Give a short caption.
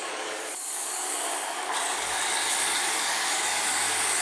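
Class 150 Sprinter diesel multiple unit pulling away from the platform close by: underfloor diesel engines under power.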